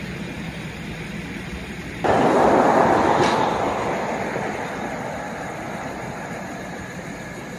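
Freight train boxcars rolling past with a steady rumble of wheels on rail. About one and a half seconds in, a sudden louder rushing noise starts and then fades slowly over the next few seconds.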